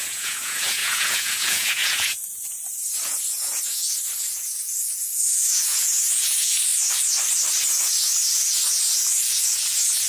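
Water spraying from a hose nozzle onto concrete-filled bags: a steady hiss, louder and sharper from about five seconds in. The spray soaks the bags and washes sand and cement down into the cracks and voids.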